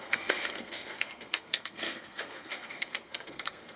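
Sail-bag fabric of a homemade boat water bucket rustling and crinkling as it is handled and a small hole is cut in its edge, with a string of light clicks and snips.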